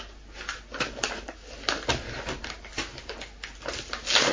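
Crinkling and rustling of a plastic snack packet being handled, in a run of irregular small crackles. There is a louder, denser burst of crinkling near the end as the packet is worked open.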